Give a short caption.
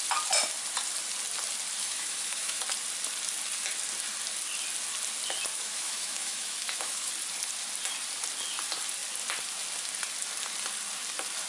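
Garlic, shallots, chilies and scrambled egg sizzling in oil in a wok, a steady frying hiss.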